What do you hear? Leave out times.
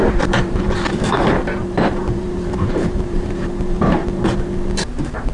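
Irregular knocks and clunks of footsteps and handling on a combine's steel cab ladder.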